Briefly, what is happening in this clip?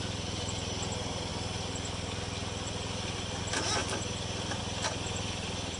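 Kawasaki 14 HP single-cylinder OHV engine of a John Deere LX176 lawn tractor running steadily on choke, just brought back to life on old gas after sitting several years.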